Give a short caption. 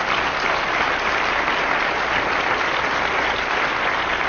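An audience of a few dozen people applauding.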